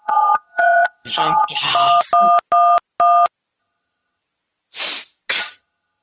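Telephone keypad touch-tones (DTMF) as a phone number is keyed into an automated phone menu: about seven short two-note beeps in quick succession. Near the end come two short hissing noises.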